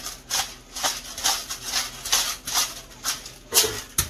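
Hand-twisted pepper grinder cracking peppercorns, a short grinding stroke about three times a second for about four seconds. A single low knock follows a little after three and a half seconds in.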